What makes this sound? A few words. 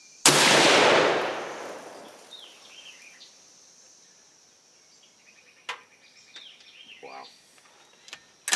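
rifle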